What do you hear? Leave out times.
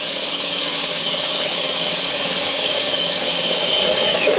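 Cordless drill boring through galvanized steel trunking sheet. It runs in three spells.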